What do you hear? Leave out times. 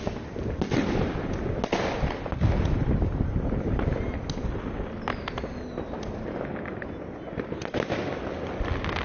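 Many aerial fireworks going off at once: a continuous rumble and crackle of bangs.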